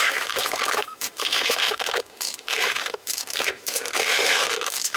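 Plastic skincare jars and tubes rattling and clattering against each other as they are pulled by the handful from a drawer, in a run of noisy bursts with short gaps between them.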